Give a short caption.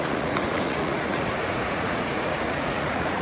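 Muddy floodwater from a flash flood rushing down a desert wash, a steady, turbulent rush of water.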